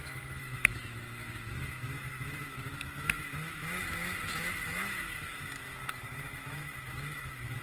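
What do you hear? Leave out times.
Polaris snowmobile engine running on the trail, its pitch rising and falling again and again as the throttle is worked, with a steady hiss from the track. A few sharp knocks break in now and then.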